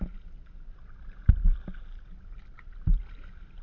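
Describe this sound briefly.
Kayak paddling on choppy water: water lapping and splashing against the hull with paddle strokes and scattered thumps, heard through the GoPro's housing.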